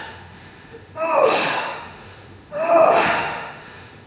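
A man's loud, straining breaths out with each crunch, one about every one and a half seconds, each starting sharply and fading away: the sound of hard effort as he works through the last reps of the set.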